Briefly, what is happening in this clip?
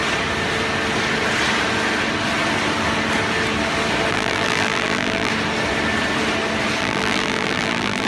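Horizontal waste baler running.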